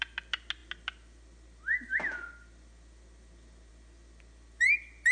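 Cockatiel whistling: one whistle that rises and then falls about two seconds in, then two louder up-and-down whistles near the end. Before the whistles comes a quick run of about eight short clicks.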